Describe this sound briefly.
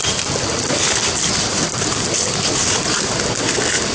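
Wood campfire crackling and popping.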